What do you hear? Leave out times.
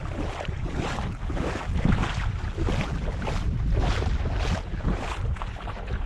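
Wind buffeting the camera microphone in uneven gusts: a heavy low rumble with bursts of hiss.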